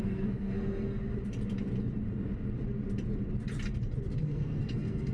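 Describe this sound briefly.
Ford Puma rally car's four-cylinder engine running hard at stage speed, heard loud from inside the cabin, its pitch stepping up and down again and again through gear changes and lifts. Scattered sharp clicks and knocks come through over the engine.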